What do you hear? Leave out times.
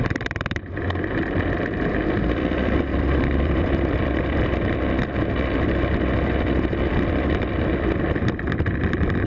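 Classic two-stroke scooter engine running steadily under way, heard from on board with road and wind noise.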